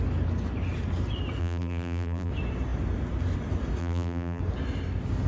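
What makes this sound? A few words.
ambient hum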